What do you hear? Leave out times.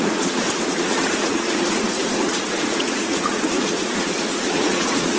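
Steady, even hiss of rushing water or rain, with no swells or pauses, used as a background ambience bed.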